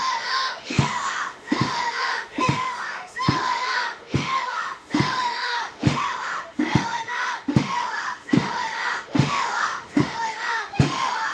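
Group of football supporters chanting in unison, a shouted chant repeated in an even rhythm of a little over one a second, with a low thump on each beat.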